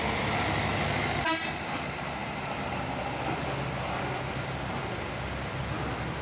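Heavy truck's diesel engine running steadily, with one short sharp pop or click about a second in.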